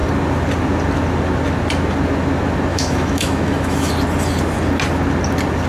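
Close-miked chewing of a mouthful of Chapagetti instant noodles, with a few short, sharp wet clicks about one and a half, two and a half and four and a half seconds in, over a steady low hum.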